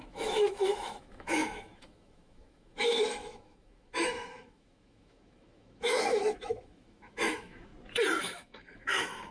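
A man's breathless, excited vocal sounds: about nine short bursts of heavy breaths, gasps and half-voiced exclamations with pauses between them.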